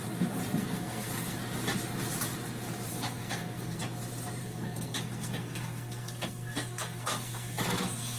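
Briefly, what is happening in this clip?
Arakawa Line tram running along the track, heard from inside the driver's cab: a steady low hum with scattered clicks and knocks.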